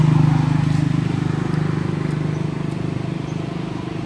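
A motor running steadily with a low hum, easing off slightly, with a few faint ticks.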